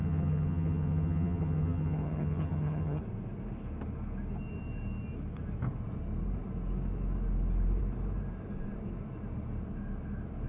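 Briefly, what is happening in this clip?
JCB Fastrac 3230 Xtra tractor engine heard from inside the cab, running loud and steady as it drives.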